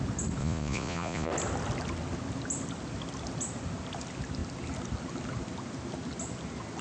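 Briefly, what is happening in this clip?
Electric trolling motor on a kayak running steadily with a low hum, water washing along the hull, and a few sharp knocks.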